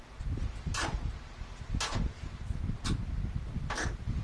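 Sharp ticks about once a second, evenly spaced like a clock, over a low rumble.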